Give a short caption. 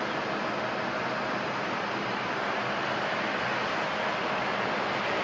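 Airliner engines running at a distance.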